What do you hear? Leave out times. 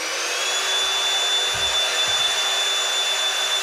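Vacuum cleaner running.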